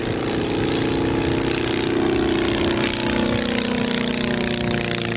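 Hummel UltraCruiser ultralight passing overhead, its Volkswagen-conversion four-stroke engine and propeller running steadily. The sound grows louder through the middle and its pitch sinks a little as the plane goes by.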